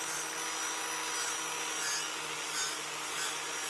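Angle grinder with a sanding disc running steadily against a steel refrigerant cylinder, stripping its blue paint. A steady motor whine runs under the rasp of the disc on the metal.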